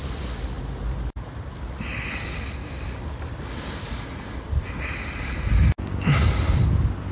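Wind buffeting the microphone over river water lapping at the shore, with a louder rush of noise about five and a half seconds in.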